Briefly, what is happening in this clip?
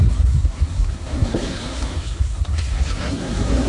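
Mahindra Thar SUV driving slowly over a rough, stony track, its engine running.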